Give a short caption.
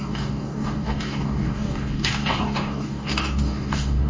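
Close-up chewing and crunching of crispy fried chicken, with many small irregular clicks from the mouth.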